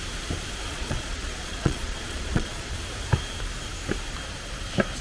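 Footsteps on stone paving at an even walking pace, about seven steps, over a steady low rumble.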